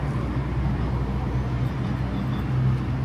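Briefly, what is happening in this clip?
Road traffic on a busy city street: vehicle engines running and tyres passing as a steady din.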